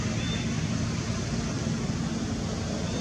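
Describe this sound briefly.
Steady outdoor background noise with a low hum and a few faint high chirps.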